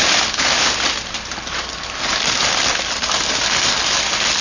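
Crinkling and rustling of something being handled, with two louder rustles within the first second, then quieter continued rustling.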